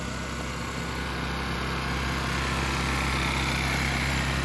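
Small portable gasoline generator running with a steady engine hum that grows a little louder about two seconds in.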